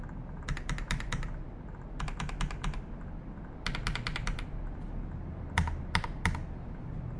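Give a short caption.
Typing on a mechanical keyboard with lubed C3 Banana Split linear switches, a PVD brass plate, ePBT keycaps and an acrylic case.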